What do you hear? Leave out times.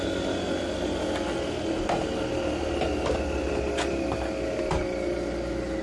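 Capsule coffee machine running as it brews espresso into a mug.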